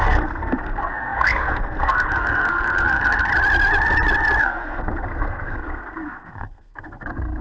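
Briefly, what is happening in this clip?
Traxxas Stampede 4x4 RC truck's electric motor and drivetrain whining as it drives hard through snow, the pitch rising and falling with the throttle, with a couple of sharp knocks.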